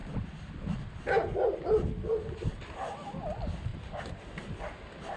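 Wind buffeting the microphone while riding, with a dog barking and yelping several times from about one to two and a half seconds in.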